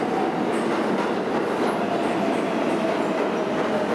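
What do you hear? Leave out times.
New York City Subway 7 train running, heard from inside the car: a steady rumble and rattle of wheels on track.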